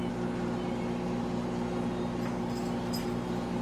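Steady low hum of room tone, several fixed pitches held without change, with a few faint soft ticks about two and a half to three seconds in.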